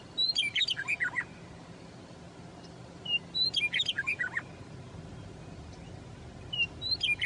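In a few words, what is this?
meadowlark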